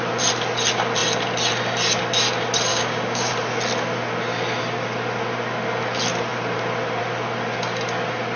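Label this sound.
hand tool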